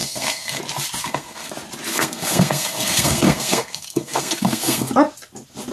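A parcel being opened by hand: packaging rustling and crinkling as it is torn and pulled apart, with one sharp louder noise about three seconds in.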